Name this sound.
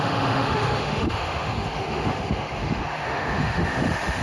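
truck engine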